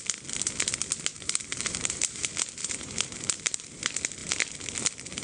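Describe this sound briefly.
Freshly pruned green olive branches burning in a bonfire, the leaves crackling and popping in a dense, unbroken stream of small snaps.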